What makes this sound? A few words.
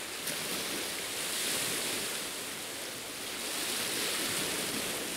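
waves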